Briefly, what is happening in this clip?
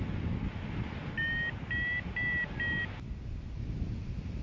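Wind buffeting the microphone in flight as a steady rumble, with a hang-gliding variometer beeping.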